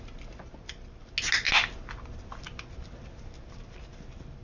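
A pull-tab can of beer being cracked open, a short sharp crack and hiss about one and a half seconds in, followed by faint small clicks.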